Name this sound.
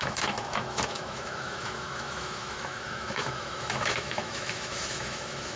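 heat gun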